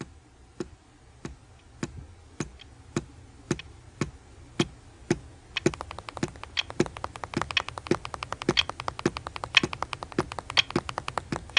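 Steady tapping, a little under two taps a second. About five and a half seconds in, faster and louder taps join in: fingers drumming on a school desk.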